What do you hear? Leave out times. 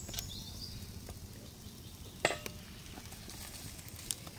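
Salmon grilling in wire grill baskets over hot coals, with a steady sizzle and scattered sharp metal clinks as the baskets and fish are handled.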